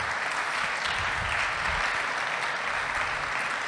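Audience applauding steadily, an even wash of clapping.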